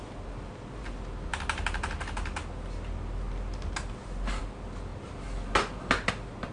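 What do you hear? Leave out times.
Typing on a computer keyboard: irregular keystrokes.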